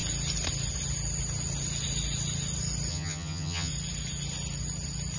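Crickets trilling in one steady, high-pitched, unbroken tone, over a low steady rumble, with a few faint clicks in the first second.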